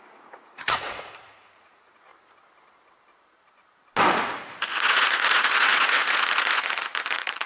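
Aerial firework shells bursting: one bang about a second in and another about four seconds in, the second followed by about three seconds of dense, rapid crackling that thins out near the end.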